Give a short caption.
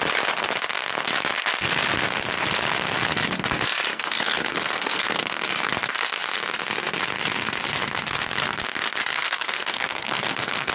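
Long strings of firecrackers going off continuously around the burning king boat: a dense, rapid crackle of many small bangs.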